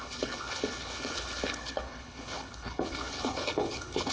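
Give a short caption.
A spoon stirring thick rice-flour and banana batter in a stainless steel bowl, with irregular clicks and knocks of the spoon against the bowl's side.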